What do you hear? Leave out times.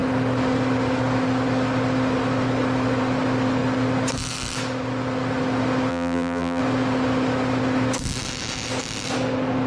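Wire-feed (MIG) welder tack welding steel scrap: two short bursts of arc.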